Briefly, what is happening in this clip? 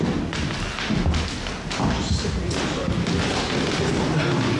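Indistinct chatter of people in a room, with scattered knocks and thumps throughout.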